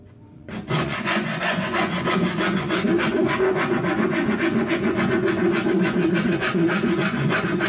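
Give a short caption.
Hand file rasping rapidly along the edge of a flamed maple cello back in quick back-and-forth strokes, rough-trimming the plate's edge to its outline.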